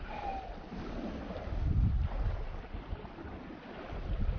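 Strong wind buffeting the microphone in gusts, over the wash of small waves against the bank.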